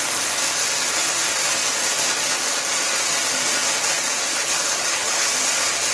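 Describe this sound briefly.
Gasless flux-core MIG welding arc from a Daesung MIG-120SE, crackling and spattering continuously as a long bead is run.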